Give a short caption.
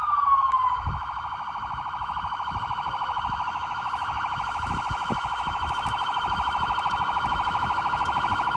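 Police car siren wailing, its pitch rising slowly and falling again.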